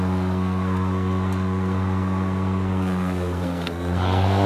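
EGO 56V Select Cut cordless lawn mower running, its motor and blades giving a steady whirring hum. It grows louder about four seconds in as the mower is pushed forward into the grass.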